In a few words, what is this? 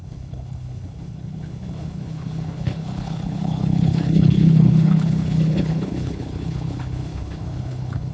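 engine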